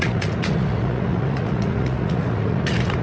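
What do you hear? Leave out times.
Steady low hum of a rolled-ice-cream machine's refrigerated cold plate running.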